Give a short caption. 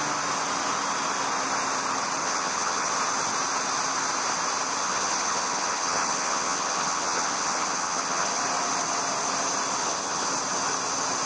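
Railking railcar mover's engine running steadily, heard from inside the cab.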